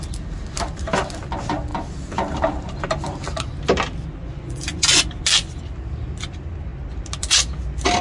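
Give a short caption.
Hands-on fitting work on a parking heater's flexible air duct: scattered clicks, knocks and rustles of handling the hose, clamp and tape.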